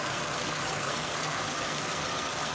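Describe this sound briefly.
Four-cylinder petrol engine with an LPG conversion running steadily, heard close up in the engine bay with the oil filler cap being opened for a blow-by check.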